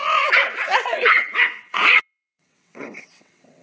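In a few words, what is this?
dog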